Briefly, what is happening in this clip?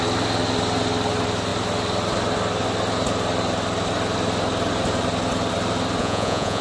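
McCulloch Premium 6053CD lawn mower's petrol engine running steadily at an even speed, with no revving or misfiring.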